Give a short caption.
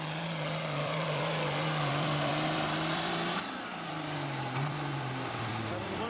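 Turbocharged diesel engine of an International pulling tractor running hard at a steady pitch under full load with the sled.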